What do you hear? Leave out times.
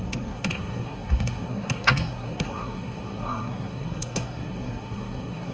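Computer keyboard keys and mouse buttons clicking, a few at a time in small irregular clusters with pauses between.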